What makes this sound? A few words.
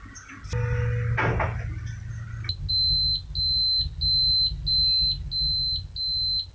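warning buzzer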